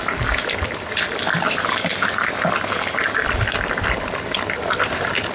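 Roasted potato cubes tipped from a plastic bowl into a large steel pot of chicken curry, giving a few soft thuds, over faint scattered popping from the curry simmering on the gas burner.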